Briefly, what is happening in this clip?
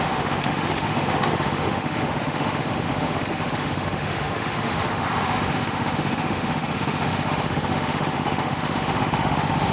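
Motorcycle engine running steadily at cruising speed on the open road, with wind noise over it.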